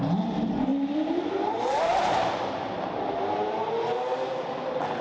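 Lamborghini Aventador S V12, straight-piped with a Capristo exhaust, accelerating hard away. The revs climb steeply for about a second and a half, drop at an upshift, then climb again more gently.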